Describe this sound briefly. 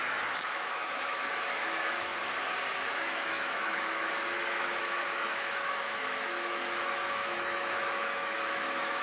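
A loud, steady whooshing noise like a running motor or fan, with a faint hum under it and no change in level.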